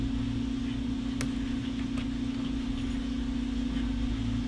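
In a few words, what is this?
hum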